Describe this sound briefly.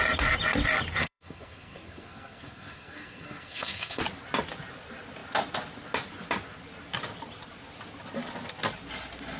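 Bamboo being worked by hand with a blade: stretches of quick, repeated strokes across the bamboo, with sharp clicks and knocks of bamboo pieces.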